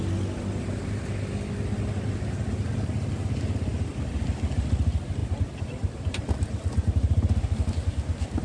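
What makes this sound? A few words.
motorcycle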